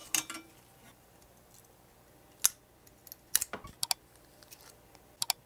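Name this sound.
wire brush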